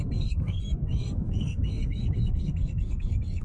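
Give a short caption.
Osprey calling.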